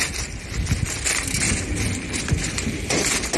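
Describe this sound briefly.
Handling noise from a handheld camera being swung about: a low rumble with several sharp knocks and rattles.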